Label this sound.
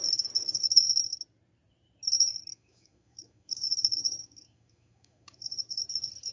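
insect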